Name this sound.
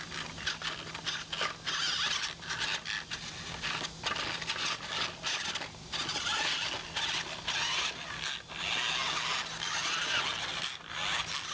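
RC car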